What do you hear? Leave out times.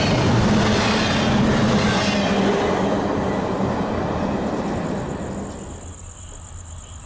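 Freight train of double-stacked container and well cars passing close at speed.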